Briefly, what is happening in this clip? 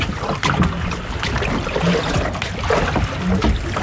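Water slapping and lapping against the hull of a small open fishing boat riding the swell, with irregular knocks and splashes, over a steady low rumble of wind on the microphone.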